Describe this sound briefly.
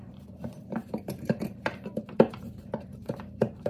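Irregular light clicks, taps and scrapes of small metal parts handled and fastened by hand: brass screws and nuts fitted to an antique fire alarm's painted metal housing and a screwdriver working the terminals.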